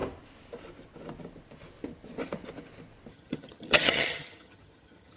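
Plastic side-mirror glass being pressed onto the mirror housing of a 2006 Ford Explorer: a few faint clicks and taps, then a louder snap about three and a half seconds in as it seats.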